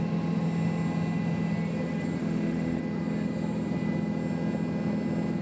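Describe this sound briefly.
Helicopter in flight, heard from inside the cabin: a loud, steady drone of engine and rotor with a constant low hum.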